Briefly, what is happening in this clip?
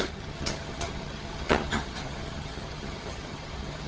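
Sharp, irregularly spaced cracks and slaps from a martial artist's fast strikes and footwork while performing a Seven Star Mantis boxing form.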